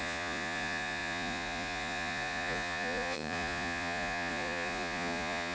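A hatchet striking a stick of firewood on a wooden stump to split it into kindling: three sharp chops, one right at the start, a lighter one and then the loudest a little later. A steady hum runs underneath.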